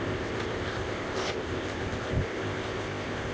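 A steady low mechanical hum, with a few faint light ticks in the first half.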